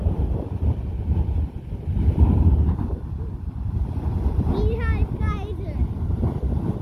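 Wind buffeting the microphone over the steady rushing of Beehive Geyser's erupting water column. A short high-pitched voice cries out about four and a half seconds in.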